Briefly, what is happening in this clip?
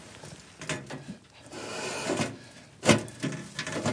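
Irregular knocks, clatters and rustles of hands-on camp work: a canvas pyramid tent being pitched on its pole, a small metal wood stove being handled, and sticks being stacked in the snow.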